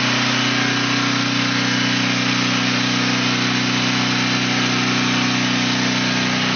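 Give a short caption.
Portable gasoline generator running with a steady hum, powering a refrigerator through an extension cord.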